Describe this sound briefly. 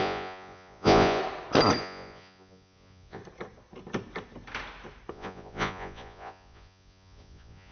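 Loud metallic clunks and clangs during removal of a BMW E46's rear subframe mounting bolts.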